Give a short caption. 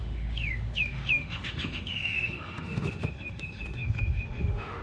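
Small birds chirping: a string of quick downward-sliding chirps and rapid trills.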